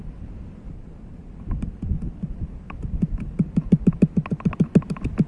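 Ginger being pounded with a pestle in a stone mortar: a few scattered thuds, then from about three seconds in a fast, steady run of strikes, about six a second.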